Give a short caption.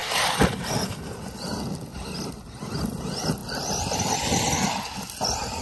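Traxxas E-Revo 2.0 RC truck driving over dirt: its electric motor whines, rising and falling in pitch with the throttle.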